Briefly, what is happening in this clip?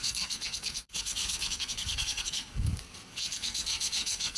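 Plastic scraper rubbing fast back and forth over a Svenska Spel scratch card, rasping off the scratch-off coating.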